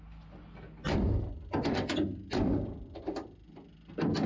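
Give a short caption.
Door lock and latch mechanism of a Datsun 521 pickup door being worked with the key.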